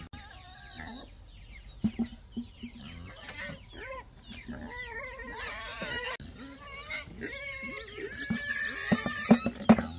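Farm animals calling: a run of short calls that bend in pitch, louder and busier a little before the end.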